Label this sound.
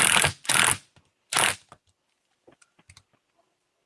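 electric screwdriver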